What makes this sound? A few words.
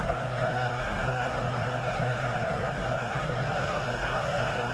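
model aircraft engine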